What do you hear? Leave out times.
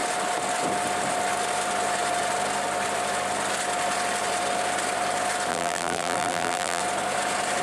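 Tractor engine running steadily while a front-mounted Rumax vine pruning machine cuts through the canes, with a steady high whine over the engine and irregular snaps of wood.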